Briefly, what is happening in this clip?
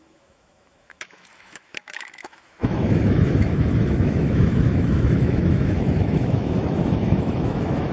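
A few sharp taps of a knife point chipping at lake ice.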